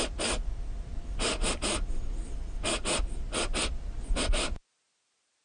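Cat eating grilled fish close to the microphone: short, noisy mouth-and-nose sounds in groups of two or three, about every second and a half, over a low rumble. The sound cuts off abruptly near the end.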